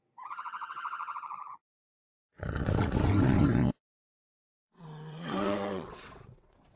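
Three animal calls cut one after another: first a short, high, pulsing call; then, about two and a half seconds in, a loud rough tiger roar lasting over a second; then, from about five seconds in, a lower, drawn-out bear vocalisation that rises and falls.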